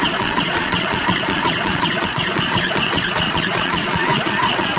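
Cook's Essentials electric mandoline slicer's motor running steadily while its large grater blade shreds soft cheese, with a fast, even rattle of ticks over the motor noise.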